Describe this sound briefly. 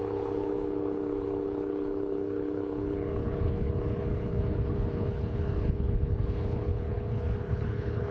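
Big farm tractor engines running steadily under load while plowing, a constant droning hum.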